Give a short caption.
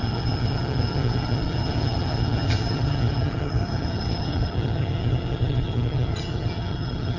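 Two diesel locomotives, a WDP4D leading a WDM3D, pulling a passenger train away under power.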